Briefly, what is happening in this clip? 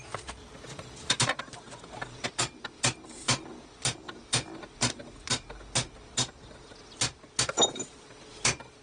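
Hammer blows on steel.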